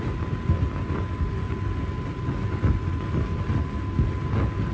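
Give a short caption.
Surface noise of an old 1930s film soundtrack: a low rumble and hiss with irregular crackles, plus a faint steady high tone. No distinct locomotive sound stands out.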